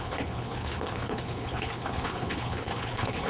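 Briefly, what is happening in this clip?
Hailstorm with rain: a steady hiss of falling precipitation, with frequent sharp ticks of hailstones striking the deck and objects around it.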